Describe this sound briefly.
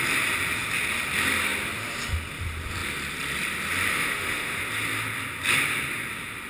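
Enduro dirt bike engine heard from on board as a muffled rushing noise, swelling several times as the throttle opens and falling back in between.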